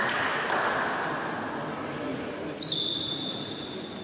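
A basketball bouncing on a sports-hall floor, two knocks in the first second, over a hum of voices. About three seconds in comes a sharp high-pitched squeal that slides down and holds, and another starts near the end.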